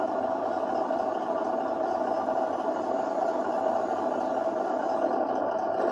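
A 1/16 Mato all-metal RC Tiger tank's sound unit plays a steady engine idle through the model's small speaker while the tank stands still.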